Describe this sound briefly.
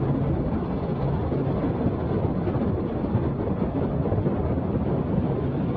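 Helicopter in flight, heard from on board: a steady, muffled rotor and engine noise with a low hum.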